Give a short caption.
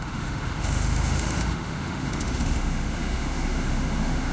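Heavy diesel engine of farm or earth-moving machinery running.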